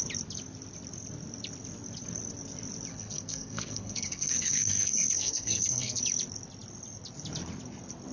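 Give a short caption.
Hummingbirds at a feeder: a high, steady metallic trill from the wings of male broad-tailed hummingbirds that swells and fades as birds come and go, with short chip calls and a low wing hum.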